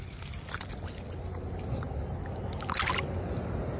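A small sunfish released into a pond, landing with one short, sharp splash about three seconds in, over a low steady rumble.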